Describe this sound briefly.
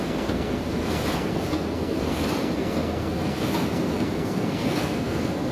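Automatic flat-bed die-cutting machine running on corrugated board. A steady mechanical hum with a repeating clatter from the machine's cycling.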